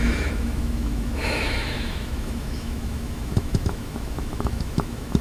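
Two soft breaths or huffs, each under a second, then a few faint light clicks near the end.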